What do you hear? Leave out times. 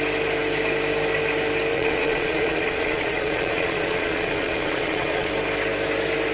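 Aquarium equipment running: a steady hum with water bubbling and splashing from a stream of air bubbles along the top of the tank.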